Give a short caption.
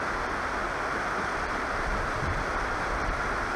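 River water rushing steadily over a shallow stony riffle, a constant hiss of white water.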